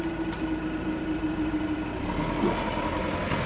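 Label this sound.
level crossing barrier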